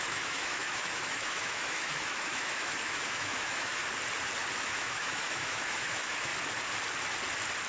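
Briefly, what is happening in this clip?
Shallow mountain river running over rocks and stones: a steady, unbroken rush of flowing water.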